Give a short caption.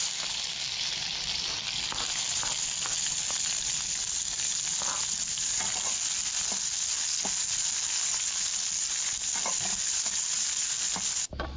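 Sliced onions and green chilli sizzling loudly in hot oil in a metal kadai, stirred with a metal spatula that clicks and scrapes against the pan.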